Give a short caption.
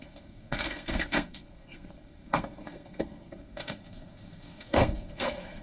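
Pet door flap and frame clattering as a dog pushes through with a large bone held crosswise, the bone knocking against the door on either side of the opening. A run of sharp knocks and rattles.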